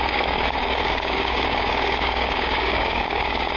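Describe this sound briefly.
Military helicopter engine and rotor noise. It starts as a bright, steady engine sound with several held tones.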